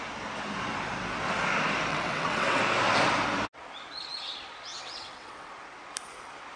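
Noise of a passing vehicle swells for about three and a half seconds, then cuts off abruptly. After the cut a bird gives a few short, high chirps, and there is one sharp click near the end.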